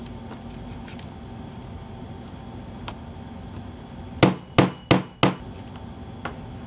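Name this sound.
hammer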